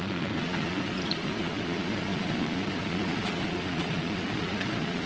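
Steady rushing background noise with a low hum, and a few faint short high chirps and clicks in the second half from budgerigars.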